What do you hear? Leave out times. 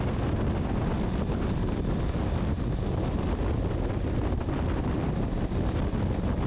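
Steady heavy wind noise on the microphone over a Honda CB650R's inline-four engine running at road speed.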